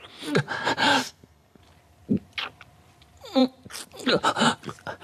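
Love-scene excerpt from a Japanese BL drama CD with no spoken lines: two men's breathing, gasps, brief moans and kiss sounds, coming in short separate bursts.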